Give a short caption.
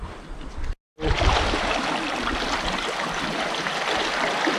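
A shallow mountain stream running over rocks, a steady rush and babble of water.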